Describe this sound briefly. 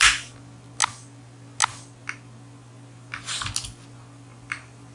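Computer mouse clicks and keyboard key presses, sharp and irregularly spaced, over a faint steady low hum.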